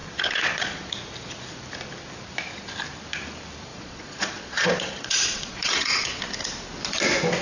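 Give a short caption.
Plastic housing and gearbox of a Honeywell HR92 radiator valve controller being forced apart by hand. Irregular sharp clicks, cracks and scrapes come in clusters.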